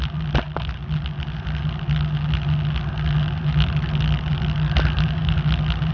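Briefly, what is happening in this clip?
Bicycle rolling along a paved trail: a steady rumble of tyres on asphalt.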